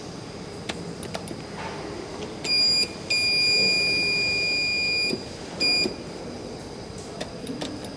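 Elevator hall call button buzzer sounding a steady high-pitched beep three times as the button is pressed: a short beep, a long one of about two seconds, then another short one.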